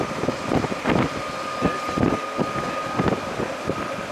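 Wind buffeting the microphone in an open-sided vehicle driving down a road, in irregular gusty thumps over a steady rush of road and engine noise, with a faint thin steady whine underneath.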